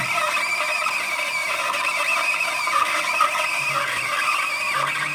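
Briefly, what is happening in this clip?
Espresso machine steam wand steaming milk in a stainless steel pitcher: a steady hiss with a wavering high-pitched squeal.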